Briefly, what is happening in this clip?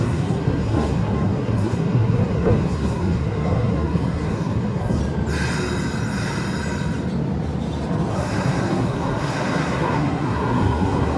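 Keisei 3400 series subway train heard from inside the car, slowing to a stop at a station: the traction motor and gear whine falls steadily in pitch under the rumble of wheels on rail.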